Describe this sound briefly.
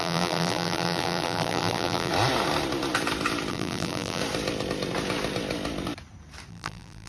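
Chainsaw up in the tree.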